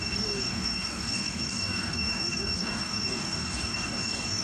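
Steady outdoor ambience: a continuous high-pitched whine over a low rumble, with no distinct event standing out.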